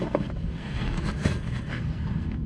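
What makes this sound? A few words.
inflator buttons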